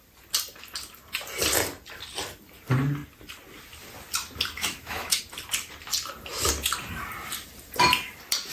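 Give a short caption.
Close-up eating sounds of two people: wet chewing and slurping, with spoons and chopsticks clicking irregularly against bowls and a frying pan.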